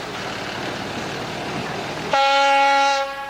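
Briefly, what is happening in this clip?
Narrow-gauge diesel train running past, its engine and wheels heard under wind on the microphone.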